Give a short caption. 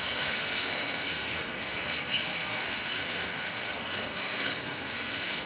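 Freight train rolling past with a steady noise of cars on the rails, and steel wheels squealing thinly against the rail.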